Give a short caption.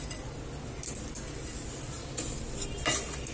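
Spatula stirring powdered sugar into ghee-roasted flour in a glass bowl, with irregular light knocks and clinks as it strikes the glass and the mixture scrapes round.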